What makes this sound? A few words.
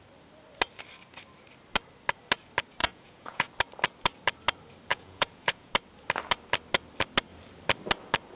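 bangs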